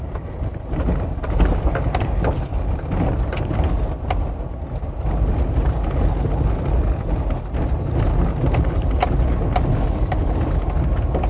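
Tyres rolling over a gravel road, heard from inside the vehicle: a steady low rumble with scattered sharp clicks of loose stones.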